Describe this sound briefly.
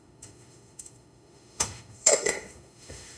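Light, scattered clicks and taps of a container being handled while grated Parmesan is added.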